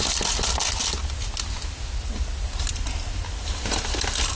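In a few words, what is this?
paper bag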